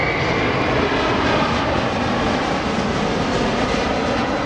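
Jet engine roar from a Boeing 767 freighter making a low fly-by, a loud, steady rumble and rush as it passes overhead.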